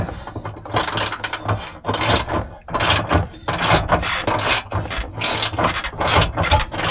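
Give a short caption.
Land Rover underbody spare tire winch being cranked by hand, ratcheting and clicking with each turn as it hoists the spare tire up under the vehicle.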